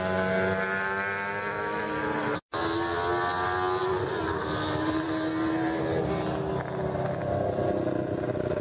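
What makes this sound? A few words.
motorcycle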